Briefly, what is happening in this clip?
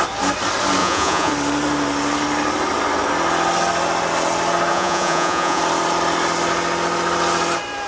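Tatra 813 8x8 trial truck's diesel engine running hard under heavy load as it climbs a steep dirt bank.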